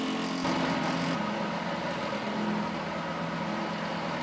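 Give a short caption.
Frigidaire spin dryer running at speed: a steady motor and drum hum, with water draining from its spout into a tray.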